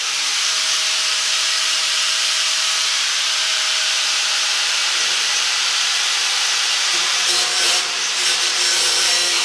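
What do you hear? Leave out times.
Angle grinder with a new cutoff wheel slicing through the steel bars and sheet metal of a 1933-34 Ford commercial grille shell: a continuous loud hissing cut with a ringing whine that rises and falls in pitch as the wheel bites into the metal.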